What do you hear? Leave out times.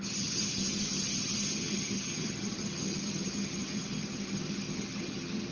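Airbrush spraying paint in hissing bursts.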